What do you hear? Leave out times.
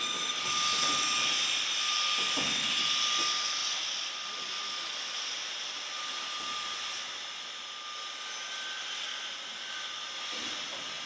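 Steam locomotive letting off steam, a steady hiss with a high whistling note running through it that breaks off now and then. A few metallic clanks sound through it.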